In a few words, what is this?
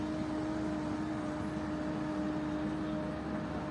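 vehicle engine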